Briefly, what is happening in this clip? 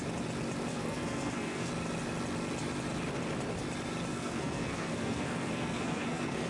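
Paramotor engine and propeller running steadily in flight: a loud, constant drone that holds the same pitch throughout.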